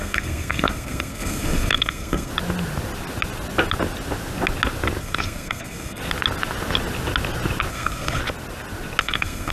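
Footsteps and knocks of someone walking aboard a passenger rail car: sharp clicks and knocks, irregularly spaced about one or two a second, over a low steady hum.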